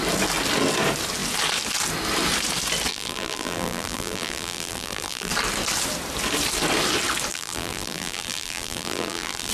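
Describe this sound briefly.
Bare hands kneading and squeezing boiled mashed potato mixed with egg in a glass bowl: irregular, wet squishing and squelching in quick uneven strokes.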